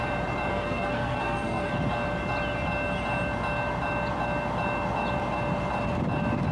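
Railroad grade-crossing warning bell ringing steadily, signalling an approaching train, over a low rumble. A louder low rumble swells briefly about six seconds in.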